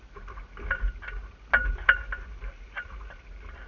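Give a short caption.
Wind and water noise from an RS600 single-handed dinghy under sail: a low rumble of wind on the microphone, with water rushing and slapping along the hull.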